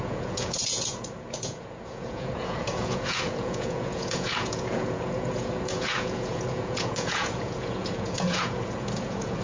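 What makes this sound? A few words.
wok and spatula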